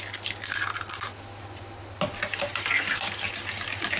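An egg is broken into a plastic mixing bowl of thick chocolate batter, then a plastic spoon beats it in, knocking and scraping against the bowl in quick irregular clicks from about two seconds in.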